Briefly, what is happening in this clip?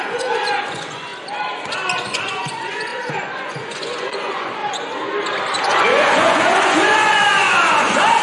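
Live basketball game sound in an arena hall: a ball bouncing on the court and crowd voices.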